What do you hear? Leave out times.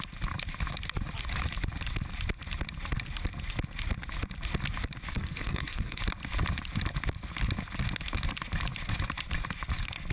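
Steady rhythm of thumps and knocks from a GoPro in a harness on a running American Staffordshire Terrier, jolted with each stride, over a low rumble of handling and wind noise.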